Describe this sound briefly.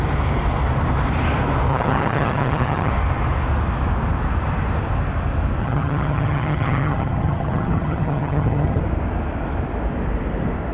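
Boeing 737-800's CFM56-7B jet engines running at high power on the runway.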